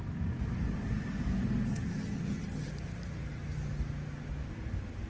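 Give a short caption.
Low, steady background rumble with a few faint clicks.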